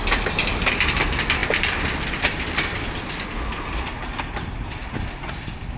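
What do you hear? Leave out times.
Freight train wagons rolling past, their steel wheels clicking over the rail joints in a clickety-clack over a steady rumble.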